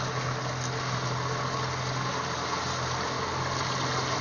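Boat engine running at a steady low hum, with an even hiss over it.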